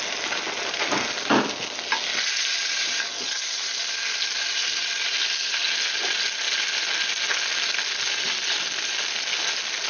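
Salmon fillet pan-frying in hot oil: a steady, high sizzle, with a few faint knocks.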